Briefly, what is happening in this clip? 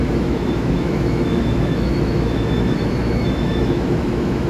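Steady electrical hum and rumble of a Taiwan Railway EMU3000 electric multiple unit standing at the platform.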